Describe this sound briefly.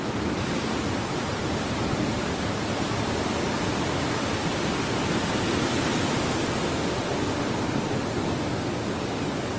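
Sea surf breaking and washing over a sandy shore.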